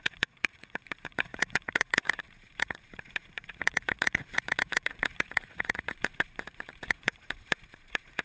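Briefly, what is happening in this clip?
Mountain bike rattling over a gravel forest trail.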